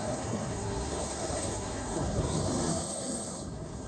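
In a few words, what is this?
metalworking tools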